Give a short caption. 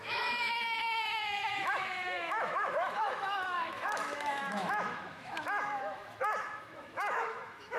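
A dog giving a long, high call that falls slowly in pitch.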